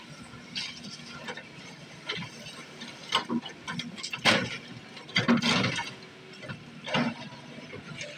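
Kobelco SK210 hydraulic excavator's diesel engine running steadily, with a series of loud clanks and clattering crunches from about a third of the way in as the steel bucket digs and dumps river stones in shallow water.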